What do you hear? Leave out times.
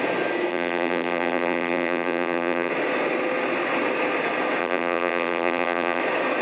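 Work truck's engine running steadily.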